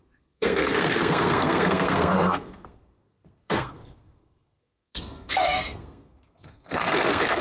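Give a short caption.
A woven plastic rice sack and its plastic liner crinkling and rustling as hands open and handle it, in several separate bursts with short gaps between them.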